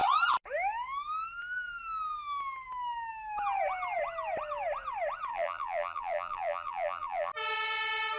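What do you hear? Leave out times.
A string of emergency-vehicle siren variations, one cut straight to the next.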